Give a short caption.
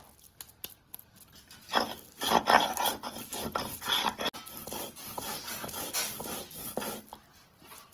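Stone roller scraping and knocking back and forth on a grooved stone grinding slab (shil-nora), grinding fried pumpkin seeds into a wet paste.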